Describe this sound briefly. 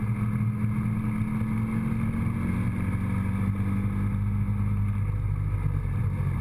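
A vehicle's engine running steadily on the move, its drone drifting up and down in pitch.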